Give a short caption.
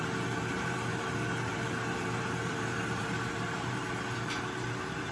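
Countertop air fryer running mid-cook: a steady fan hum with a low drone underneath.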